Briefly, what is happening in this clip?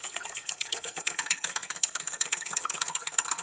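Eggs being cracked against the rim of a stainless steel bowl, heard as scattered sharp knocks and clicks with pauses between them.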